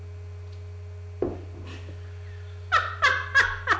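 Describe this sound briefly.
A woman laughing in about five short bursts, each falling in pitch, as she stumbles up from a kneel.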